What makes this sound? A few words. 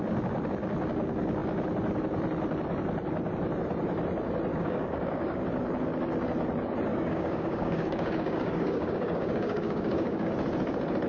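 helicopter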